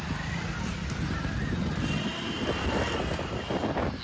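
Loud street traffic noise, with vehicles running close by in a jam. A thin, steady high tone sounds for about a second just past the middle.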